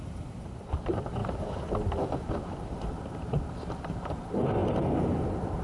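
Light, irregular knocks and taps on a bass boat's deck as the anglers move and fish, with a louder rushing noise about four and a half seconds in that fades over about a second.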